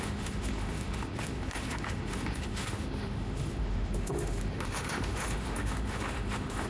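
Small metal tools clicking and clinking against each other and the workbench, with light rubbing of leather and waxed canvas, as they are handled and slid back into the pockets of a leather tool pouch. A brief low bump near the end.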